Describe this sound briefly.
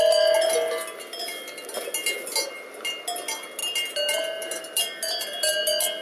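Cowbells on cattle clanking irregularly as the animals move, a ringing metallic tone struck over and over.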